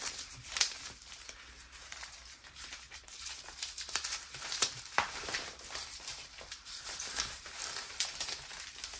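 Pressed gym chalk crumbling between fingers: a faint, irregular crackle of small crunches and powdery crumbs falling, with a few sharper snaps as chunks break.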